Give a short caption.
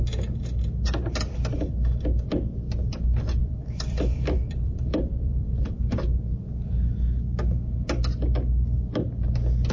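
A vehicle engine idles with a steady low rumble under a long run of irregular sharp clicks, as a hand tool works the headlight aim adjusters.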